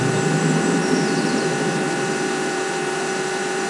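Steady electrical hum with faint hiss, a low background drone with no other events.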